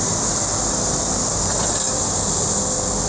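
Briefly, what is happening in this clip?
Doosan wheeled excavator's diesel engine running under hydraulic load while it digs and dumps earth, the engine working harder at times, with scattered clanks and knocks of the bucket against soil and stones.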